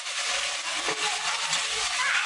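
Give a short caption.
Onions and chopped tomatoes sizzling in hot oil in a metal pot, with a steady frying hiss. A metal spatula scrapes and taps against the pot again and again as the mixture is stirred.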